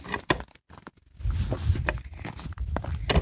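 Footsteps: a run of irregular short steps, broken by a brief silence about half a second in.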